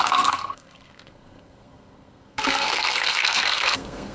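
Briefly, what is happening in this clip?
Water running in short bursts, with scattered clicks and knocks and a brief steady hum.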